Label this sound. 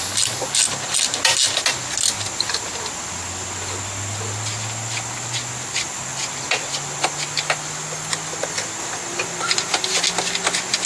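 hand tools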